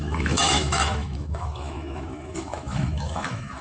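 A metal fork clinking against a plate: a sharp clatter about half a second in, another about a second in, then a few lighter taps.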